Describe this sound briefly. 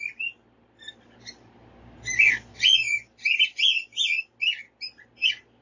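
Bird chirping: many short, high calls, often in quick runs, with a soft low rumble that comes and goes between them.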